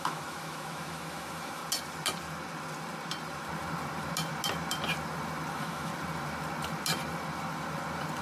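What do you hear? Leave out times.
Wooden spatula stirring shrimp and glass noodles in a nonstick frying pan, with irregular sharp knocks of the spatula against the pan over a steady sizzle.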